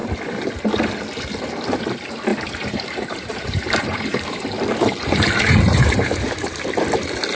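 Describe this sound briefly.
Water from a hose running into a 200-litre plastic drum of frothy liquid fertilizer, while a PVC pipe stirs the mix, with irregular sloshing swells.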